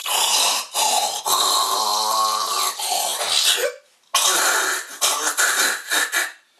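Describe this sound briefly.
A man loudly hawking, coughing and clearing his throat in long, rough bouts.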